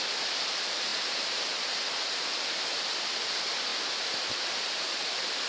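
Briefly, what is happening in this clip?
Whitewater rapids rushing steadily over rocks: a continuous, even roar of fast river water.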